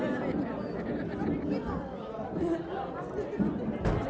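Chatter of a seated audience: many people talking at once in a large hall.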